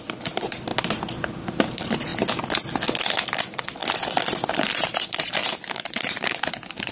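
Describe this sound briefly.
Plastic blind-bag mini pack crinkling as it is handled and torn open, in bursts with quiet pauses between.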